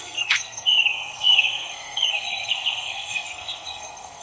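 A bird calling: a run of short, falling whistled notes repeated for about three seconds, over a steady background hum. A faint click comes near the start.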